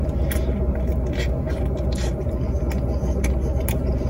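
Mouth-close chewing of a sausage in a bun: a bite, then soft clicks and smacks of chewing, about two a second. Underneath is a steady low rumble from inside the car's cabin.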